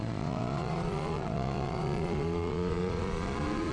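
Italian V4 sport motorcycle engines launching flat out from a standing start in a drag race, the engine note climbing steeply. The rising pitch dips briefly at a quick upshift about one and a half seconds in, climbs more slowly, then dips again at another shift near the end.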